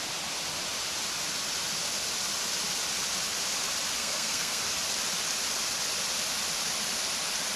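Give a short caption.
Shallow, low-flowing forest creek running over small rock steps and cascades.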